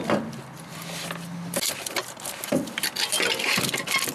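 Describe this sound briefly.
Irregular metallic clatter, knocks and scraping as the alternator is worked loose and pulled out of a tight engine bay.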